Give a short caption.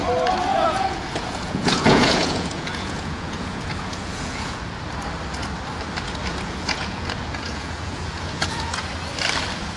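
Inline roller hockey in play: sharp clacks of sticks, puck and boards, with players' shouts and calls, over a steady low hum.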